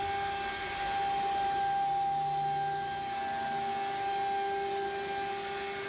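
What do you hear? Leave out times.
CNC router spindle whining at a steady pitch as its bit routs grooves into a door panel, with a faint cutting hiss underneath.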